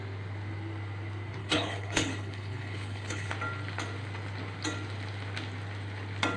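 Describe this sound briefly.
Chopped onions and chillies sizzling steadily in hot oil in an aluminium kadai.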